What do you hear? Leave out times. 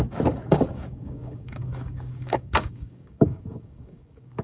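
Plastic packaging and a cardboard box being handled: irregular bursts of rustling and crinkling with sharp knocks, in three or four clusters separated by quieter stretches.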